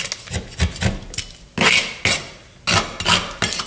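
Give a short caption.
A 1½-inch taping knife scraping and peeling drywall away from a damaged corner bead in irregular rasping strokes, with a few sharp clicks.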